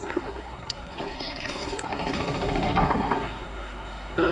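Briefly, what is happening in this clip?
Laguna wood lathe spinning a small stabilised masur birch blank. A drill bit bores into it first, with irregular scraping and clicks.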